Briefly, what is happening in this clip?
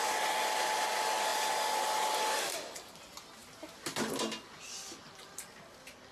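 Hand-held hair dryer blowing on a dog's coat: a steady rush of air with a thin steady whine.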